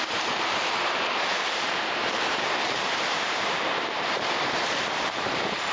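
Ocean surf breaking on a sandy beach, a loud steady rush, with wind buffeting the microphone.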